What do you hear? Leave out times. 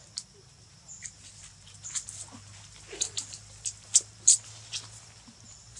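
Macaques scrambling over dry leaf litter.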